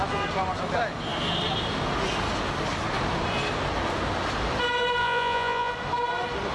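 A vehicle horn sounds one held blast about four and a half seconds in, then sounds again more faintly until near the end, over steady road traffic noise and the chatter of a street crowd.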